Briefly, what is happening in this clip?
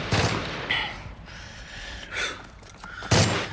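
Heavy battle gunfire.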